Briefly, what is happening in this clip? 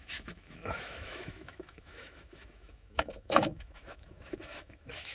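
Hands pressing and rubbing glued carpet lining onto a van wall.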